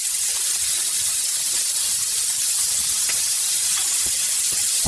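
Lamb chops sizzling steadily on a very hot ridged grill pan. A couple of light clicks come from metal tongs turning a chop, about three and four seconds in.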